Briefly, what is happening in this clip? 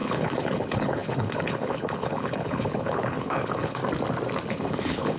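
A pot of broth bubbling at a steady boil, with scattered sharp clicks of chopsticks against the bowl.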